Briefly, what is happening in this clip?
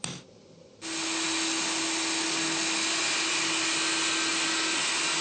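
A few sharp knocks.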